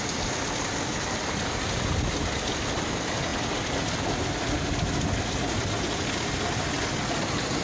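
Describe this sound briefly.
Heavy rain falling steadily, with a few low rumbles.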